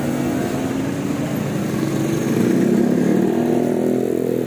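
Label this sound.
bus engine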